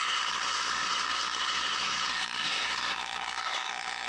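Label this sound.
hair clippers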